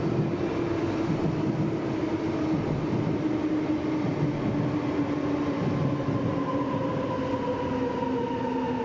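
DB double-deck Intercity 2 train with a Class 147 electric locomotive running into the station. The electric drive whine falls slowly in pitch over the rolling noise as the train slows.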